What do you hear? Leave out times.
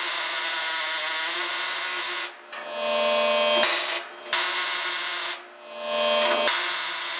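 Handheld pneumatic tool whining at high speed against the steel of a truck cab floor. It is let off and back on several times, with brief dips.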